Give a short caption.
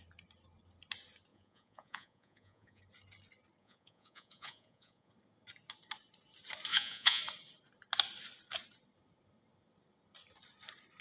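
Thin aluminum sheet cut from soda cans crinkling and rustling as it is handled and taped, in short crackly bursts with a few small clicks between.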